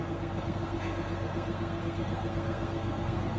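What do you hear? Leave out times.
Hitachi hydraulic excavator's diesel engine idling steadily.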